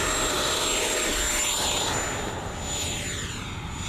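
RC F-18 Super Hornet model jet's motor whining steadily at high throttle as it takes off. From about two seconds in the whine grows a little fainter and takes on a sweeping, shifting sound as the plane flies away.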